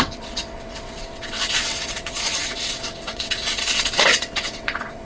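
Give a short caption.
An M.2 SSD's retail packaging being opened by hand.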